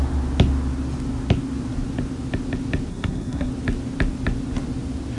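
Stylus tapping and clicking on a tablet screen during handwriting: a string of faint, sharp ticks at irregular spacing, over a low steady hum.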